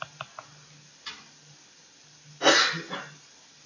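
A man coughs once, loud and brief, about two-thirds of the way in. Before it come a few light taps of a pen on a tablet screen while he writes. A faint steady hum runs underneath.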